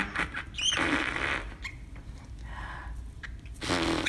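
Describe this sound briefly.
A person blowing raspberries, buzzing lips pressed against a cockatiel's feathers, in several short bursts.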